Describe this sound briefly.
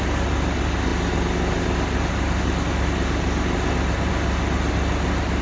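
City bus engine idling steadily, heard from inside the bus while it stands still, a deep even hum.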